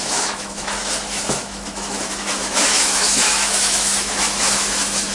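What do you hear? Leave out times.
Packaging rustling and rubbing in uneven bursts, with a few light knocks, as a collectible statue's figure is lifted out of its box, over a steady low hum.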